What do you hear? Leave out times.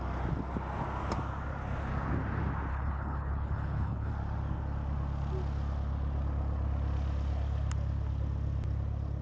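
Light-aircraft piston engine at taxi power, a steady low hum.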